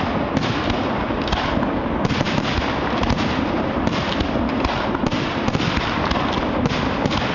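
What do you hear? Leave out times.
Fireworks display at a fast pace: aerial shells and salutes bursting one after another in a dense, continuous barrage of bangs and crackle.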